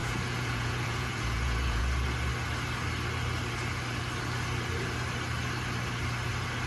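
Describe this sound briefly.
Steady low hum and hiss of running aquarium equipment.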